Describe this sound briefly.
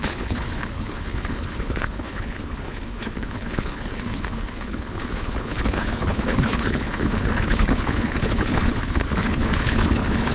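Fezzari Cascade Peak mountain bike rolling along a dirt singletrack covered in dry leaves: a steady crackling of tyres over leaves and dirt.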